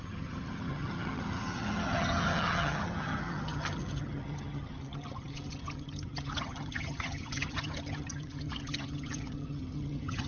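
Hands splashing and scooping in a shallow muddy puddle while groping for eels, many short wet clicks and splashes, over a steady low engine hum that cuts off suddenly at the end.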